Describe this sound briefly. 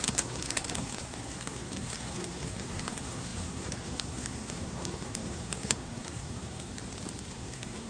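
Fire crackling and popping over a steady hiss.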